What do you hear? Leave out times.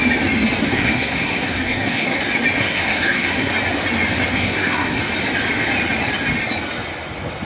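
Passenger coaches passing close at speed, their wheels on the rails giving a loud, steady noise with a high-pitched hiss.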